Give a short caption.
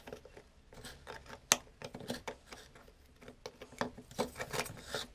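Small metal parts of an old kerosene camping stove being handled, with scattered clicks and light knocks.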